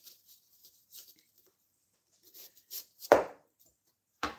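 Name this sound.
knife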